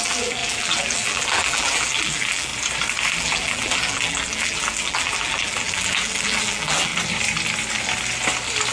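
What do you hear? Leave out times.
Hot butter and meat juices sizzling and crackling in the foil-lined roasting pan around a just-roasted pork rib roast, with scattered sharp pops while a spoon bastes the meat.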